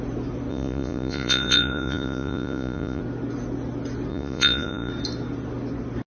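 Desk service bell struck by a cat's paw: two quick dings close together about one and a half seconds in, then a third about three seconds later, each ringing on after the strike. A faint steady hum runs underneath.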